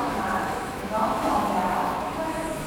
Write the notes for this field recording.
Train station "Toulouse Matabiau".